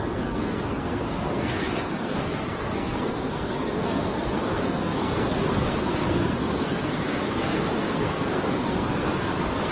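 Ocean surf breaking and washing up the beach, a steady rushing noise, with wind buffeting the microphone.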